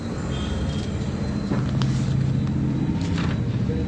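Sheets of paper rustling as they are handled, with a couple of short crackles, over a steady low rumble that swells in the middle.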